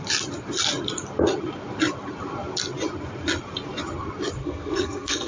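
A person chewing a mouthful of rice and chicken curry, with wet mouth clicks and smacks at irregular intervals and one louder knock about one and a half seconds in.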